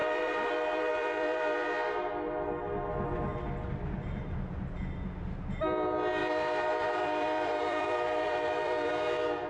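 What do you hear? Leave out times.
Diesel freight locomotive, the lead GP9, sounding its air horn in three long blasts as it approaches, with the engine rumbling in the gaps.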